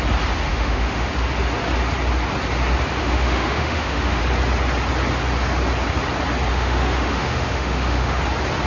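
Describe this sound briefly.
A water bus's motor hums steadily while under way.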